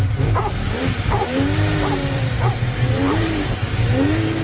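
Polaris XLT 600 three-cylinder two-stroke snowmobile engine running, its revs rising and falling three times as the throttle is blipped. A dog barks repeatedly through it.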